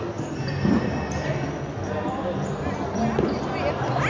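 Futsal play on a hardwood gym floor: ball contacts and shoe sounds on the court, echoing in the hall, with players' and onlookers' voices in the background.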